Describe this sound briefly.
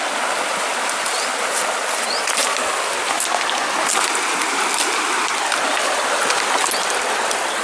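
Shallow river flowing over a gravel and cobble bed: a steady rushing hiss, with scattered short clicks over it.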